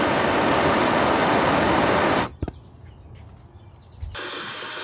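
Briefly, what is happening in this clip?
Soldering torch flame hissing steadily while heating a copper pipe joint.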